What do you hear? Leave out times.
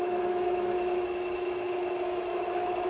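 Variable-speed wood lathe running with a steady motor whine while its speed selector lever is stepped up from the slow setting.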